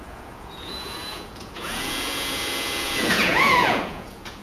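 Cordless drill with a twist bit boring a hole through a plastic kayak's gunwale. The motor whine starts about one and a half seconds in, swings up and down in pitch as the bit cuts through, and comes back in a short second burst near the end.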